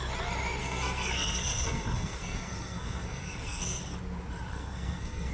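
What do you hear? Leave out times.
Small electric motor of a 9115 RC monster truck whining.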